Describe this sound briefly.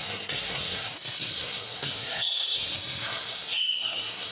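Indoor volleyball play in an echoing gym: sharp knocks of the ball being struck and bouncing, several short high squeaks, and a steady din of the hall.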